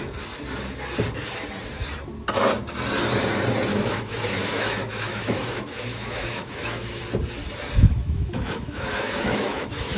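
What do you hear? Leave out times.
Pumice grill-cleaning stone in a handle scrubbed back and forth along dirty grill grates: a continuous gritty scraping.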